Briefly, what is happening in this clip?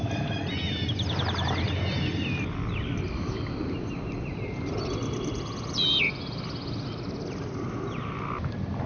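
Several songbirds singing and calling together, in overlapping chirps and rapid trills over a steady low background noise.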